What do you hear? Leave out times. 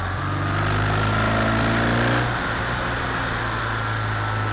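BMW R 1200 GS boxer-twin engine running as the motorcycle climbs a twisty mountain road, its pitch rising and falling as the rider gets on and off the throttle through the bends.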